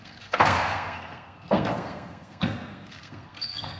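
Squash rally: four sharp cracks of racket and ball on the court walls, about a second apart, each echoing away in the hall, with a brief high squeak of shoes on the court floor near the end.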